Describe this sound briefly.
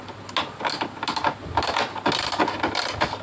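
Hand ratchet with a 10 mm socket clicking in short bursts of back-strokes as it loosens the bolts holding a car's radiator fan motor.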